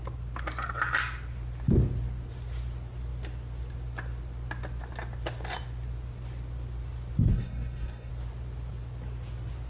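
Metal clicks and clinks of a Stoeger STF3000 20-gauge break-action shotgun being taken down, its forend and barrels coming off the receiver. There are two dull knocks, about one and a half seconds in and about seven seconds in.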